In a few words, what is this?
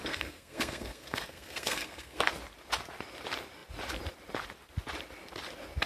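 footsteps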